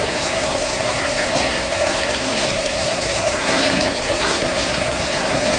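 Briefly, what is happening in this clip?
Water from a hose splashing and running through a spinning bicycle-rim water wheel with drink cans as buckets, a steady wash of water with scattered light clicks. A steady hum sounds under it throughout.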